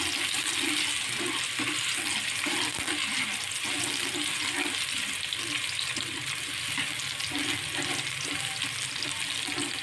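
Sliced shallots and minced garlic sizzling in hot oil in a wok, frying until fragrant, while a spatula stirs and scrapes the pan about twice a second. One sharp tap about two and a half seconds in.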